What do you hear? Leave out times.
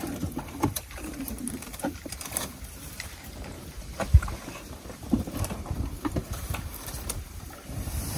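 African elephants feeding at close range: quiet rustling and crackling of dry grass and leafy branches being pulled up and chewed, with scattered small snaps.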